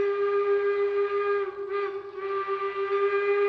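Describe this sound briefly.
Steam locomotive whistle of the 4-4-0 replica York #17.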